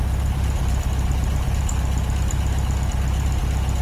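Steady low background rumble with a faint high-pitched whine above it. Nothing starts or stops.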